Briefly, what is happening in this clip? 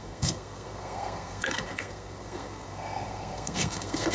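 Hard plastic adapter parts clicking and knocking against a Hilti 14.4V battery pack's plastic housing as they are pressed into place: scattered sharp clicks.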